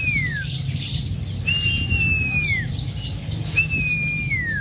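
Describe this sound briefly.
Birds whistling in clear repeated notes.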